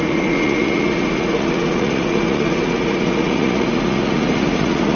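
LG F4DV509S0E washer-dryer spinning its empty drum at about 1200 rpm on its direct-drive motor, a steady hum with a faint high whine. The drum is running smoothly without knocking against the cabinet walls. The top panel is removed.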